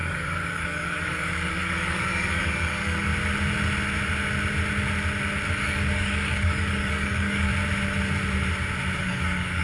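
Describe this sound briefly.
Ski-Doo touring snowmobile engine running steadily at trail-cruising speed, heard from the rider's seat.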